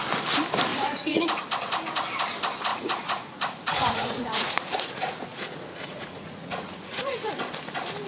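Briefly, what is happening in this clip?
Children's voices calling out, with footsteps and rustling through dry leaf litter and handling noise from a carried camera.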